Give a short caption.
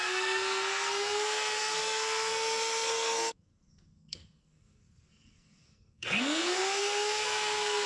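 VEVOR magnetic drill motor whining steadily as its annular cutter bores through the steel frame.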